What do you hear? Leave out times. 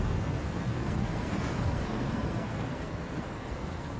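Sea surf washing against jetty rocks, with wind buffeting the microphone as a steady low rumble.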